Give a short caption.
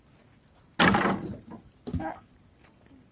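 Wooden boards and dead branches knocking and clattering as they are pulled from a pile of cleared debris and dropped, in a few separate bursts.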